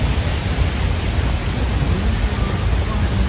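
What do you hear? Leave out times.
Steady outdoor background noise, an even hiss with a low rumble underneath, with faint distant voices now and then.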